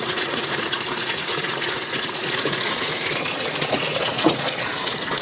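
Water from an aquaponics bell siphon pours in a thick, steady stream into a plastic barrel fish tank, splashing into the water's surface. The gush is the siphon having kicked in and draining the grow bed above at full flow.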